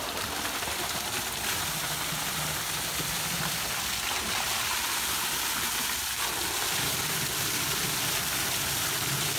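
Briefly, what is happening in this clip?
A heavy stream of water gushing and splashing steadily over a tractor's bodywork and into the muddy puddle beneath it.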